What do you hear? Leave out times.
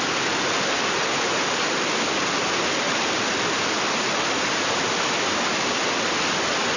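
Steady, loud rushing of a whitewater river through rapids, an even roar that does not change.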